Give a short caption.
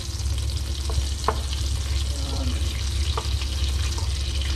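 Butter sizzling and foaming as it melts in a nonstick wok over low heat, stirred with a wooden spatula, with a few sharp clicks now and then. A steady low hum runs underneath.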